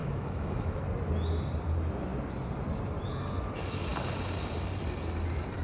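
Jaguar F-Type's engine idling: a low, steady rumble.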